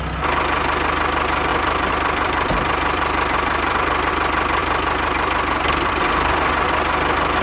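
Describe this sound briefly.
Miniature model water-pump engine running steadily: a mechanical hum with an even low beat.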